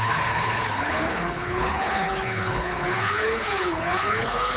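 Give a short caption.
Motorbike engine revving hard and held at high revs, its pitch rising and dipping now and then, while the rear tyre spins in pool water and throws up a spray that adds a steady hiss.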